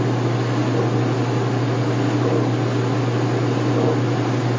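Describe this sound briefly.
2016 Speed Queen top-load washing machine in its final spin, its belt-driven tub running with a steady, even hum that does not change.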